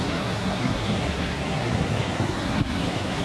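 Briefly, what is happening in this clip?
Muddy floodwater pouring over a rocky cliff as a waterfall: a steady, heavy rush of water.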